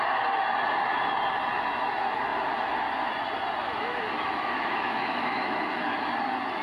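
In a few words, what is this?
crowd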